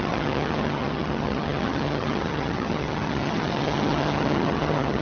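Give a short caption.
Ocean surf breaking on a beach.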